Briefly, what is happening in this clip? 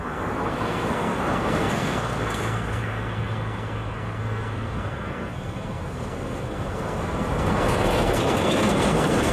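Road-construction site noise: diesel engines of pneumatic-tyred road rollers and other vehicles running.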